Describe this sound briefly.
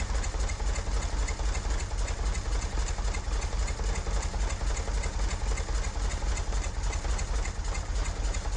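1963 Corvair air-cooled flat-six idling steadily at about 500 to 600 RPM, its idle held up by a turnbuckle on the throttle linkage while the carburettors are being resynchronised.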